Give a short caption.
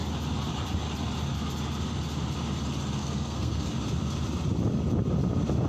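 Tracked rice combine harvester running steadily while it cuts and threshes rice, its engine drone constant.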